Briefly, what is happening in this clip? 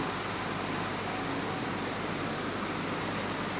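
Backwash water gushing in a heavy jet out of an opened turbine condenser water box and spattering against a wooden plank: a steady rushing that does not let up.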